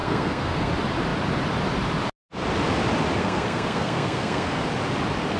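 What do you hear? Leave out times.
Steady rush of a fast white-water mountain river running beside the trail.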